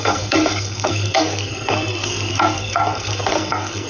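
Wooden spatula stirring chopped onion and garlic cloves in oil in a nonstick frying pan: about eight irregular scrapes and knocks against the pan over the sizzle of the frying oil.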